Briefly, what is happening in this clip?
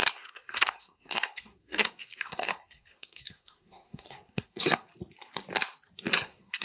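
Close-miked chewing of raw Styela plicata sea squirts, their tough skins crunching in quick, irregular bites with wet mouth sounds.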